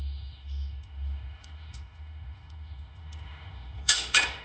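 Small parts of an electrical plug and its terminal screws handled in the fingers: faint clicks, then two sharp metallic clinks about a quarter second apart near the end. A low steady hum runs underneath.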